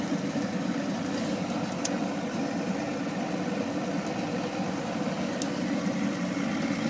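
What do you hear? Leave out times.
Chrysler 85 hp three-cylinder two-stroke outboard motor running steadily at an even speed.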